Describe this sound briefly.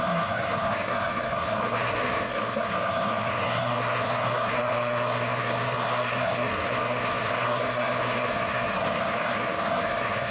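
Zetor 6911 tractor's four-cylinder diesel engine running steadily under load as it pulls a loaded manure trailer through mud.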